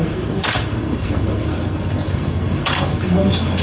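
Three short sharp clicks: one about a second in, then two close together near the end.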